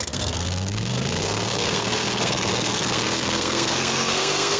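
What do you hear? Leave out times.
Chevy Cobalt drag car's V8 idling with a loose, lumpy rumble.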